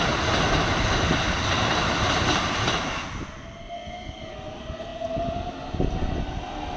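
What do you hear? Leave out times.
Electric commuter trains passing fast over a level crossing: steady wheel-on-rail rumble with the crossing bell ringing. Several passes are joined.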